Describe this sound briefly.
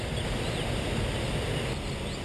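Creek water running over rocks: a steady rush.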